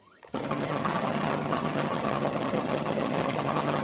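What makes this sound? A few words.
3D printer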